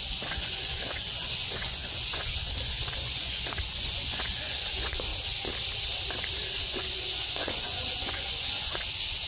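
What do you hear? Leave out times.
A steady, high-pitched insect drone, such as cicadas or crickets, with footsteps ticking along at an even walking pace.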